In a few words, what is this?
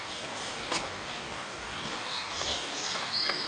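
bird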